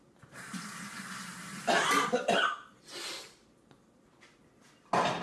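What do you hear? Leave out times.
Coughing.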